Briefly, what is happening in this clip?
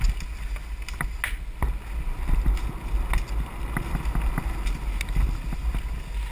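Mountain bike riding down a rough dirt forest trail, heard from a camera on the bike.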